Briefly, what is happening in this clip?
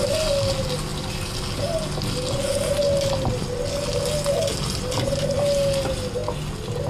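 Chicken gizzards sizzling as they fry in a spiced onion-tomato masala in a small wok, stirred with a wooden spatula.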